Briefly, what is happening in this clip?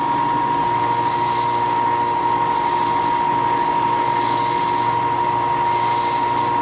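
Ryobi belt sander running with a steady motor whine while the bevel is ground into the edge of a 3/16-inch steel blank.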